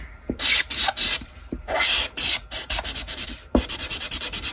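Marker scribbling back and forth on paper as a patch is coloured in: quick runs of scratchy strokes with short pauses, faster near the end, and a single light knock partway through.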